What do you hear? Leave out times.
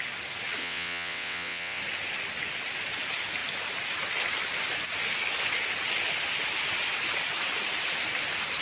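Ornamental fountain jets splashing steadily into the pool, a continuous rush of falling water.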